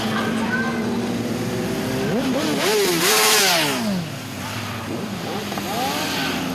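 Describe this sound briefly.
Engines of many motorcycles riding past close by one after another, each revving up and dropping in pitch as it goes by.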